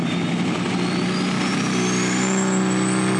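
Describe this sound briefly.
Pro stock semi's diesel engine running hard under full load while pulling a weight-transfer sled.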